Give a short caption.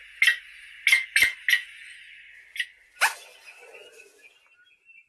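Eurasian spoonbill calling.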